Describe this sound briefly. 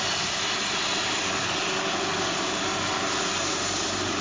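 Leonardo AW139 helicopter's twin turboshaft engines and rotors running steadily as it taxis on the ground, with a steady high turbine whine over the rotor noise.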